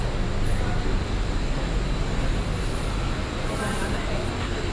朝陽市場, Taoyuan City - Old traditional market
Walking in the Old traditional market, traffic sound